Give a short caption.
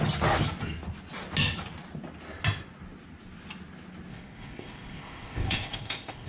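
Socket wrench with a 17 mm socket working the lug nuts on an ATV wheel.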